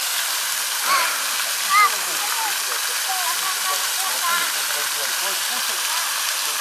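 Park fountain's water jets splashing into the basin: a steady rush of falling water.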